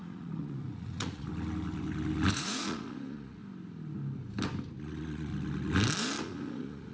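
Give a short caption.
Straight-piped Dodge Charger Hellcat's supercharged 6.2-litre Hemi V8 with the mid-muffler and resonators deleted.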